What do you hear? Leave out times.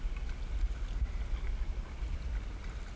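Water splashing and lapping around a kayak hull as it is paddled through shallow water, over a steady low rumble of wind on the microphone.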